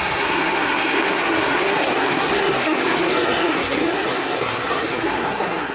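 A loud passing vehicle: a steady noise with a low engine hum that swells to its loudest two to three seconds in, then slowly fades as it goes by.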